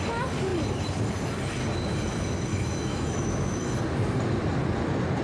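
NYC subway train heard from inside the moving car on the elevated line: a steady rumble of wheels on rails, with a thin high-pitched wheel squeal over it that fades out about four seconds in.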